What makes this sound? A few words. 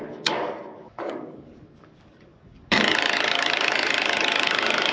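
cordless drill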